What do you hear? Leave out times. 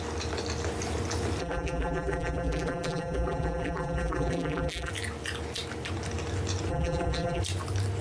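Eating sounds: chewing and mouth sounds, with scattered short clicks of chopsticks and a spoon against a glass plate, over a steady low hum.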